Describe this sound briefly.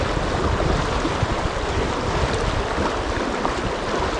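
River Tweed flowing: a steady rush of water, with wind buffeting the microphone at times.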